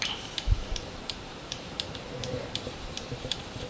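Steady, even ticking, about three ticks a second, with one soft low thump about a second in.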